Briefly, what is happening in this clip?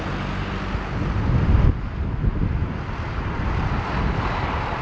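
Jet engines of a Boeing 777-300ER running as the airliner comes in low over the runway for a crosswind landing.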